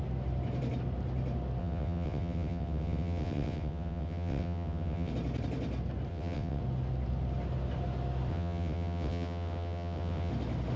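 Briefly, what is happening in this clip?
Airport people-mover train heard from inside the cabin while running along its guideway: a steady motor hum with a faint held whine, and scattered short clicks.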